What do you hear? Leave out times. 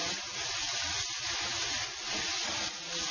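Red and green bell pepper pieces sizzling in hot oil in a stainless steel frying pan, with a spatula scraping and knocking against the pan as they are stirred.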